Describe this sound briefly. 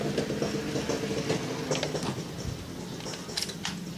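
Wash motor of a Polytron PWM-7056 twin-tub washing machine humming after being switched on, with a few light clicks; the hum slowly fades. The motor hums but lacks the strength to turn, which the technician puts down to a weak run capacitor or a weak motor.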